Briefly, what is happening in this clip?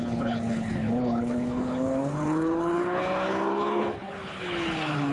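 BMW E36 M3 drift car's engine revving hard, its pitch climbing and dropping again and again through the slides.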